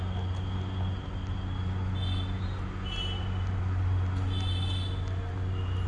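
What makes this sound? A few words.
engine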